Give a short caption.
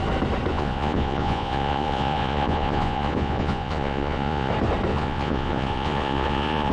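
Coupled 225-series and 223-series electric multiple-unit train pulling out of a station and running past: the motor whine slowly rises in pitch as it gathers speed. The wheels clatter over rail joints throughout.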